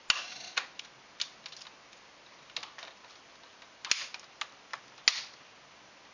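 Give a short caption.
Plastic LCD bezel clips on a laptop lid snapping into place one after another as the bezel is pressed around the screen's edge: about a dozen sharp, irregular clicks.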